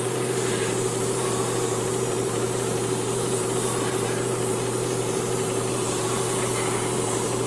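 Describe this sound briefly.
Gravity-feed airbrush spraying paint in one continuous hiss, starting and stopping cleanly, over the steady hum of its air compressor.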